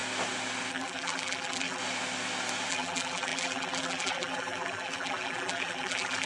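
Steiger four-wheel-drive farm tractor's diesel engine running steadily at low speed, a constant drone with a steady low hum.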